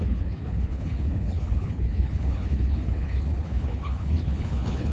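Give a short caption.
A train running past on the line, a steady low-pitched noise that holds through the whole stretch.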